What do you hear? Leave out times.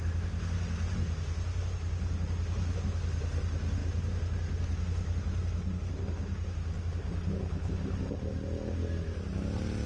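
ATV engines running through deep mud and water: a steady low engine drone.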